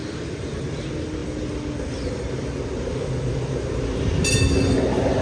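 Low rumbling noise that slowly grows louder, with a faint steady hum through it and a short high-pitched chirp near the end.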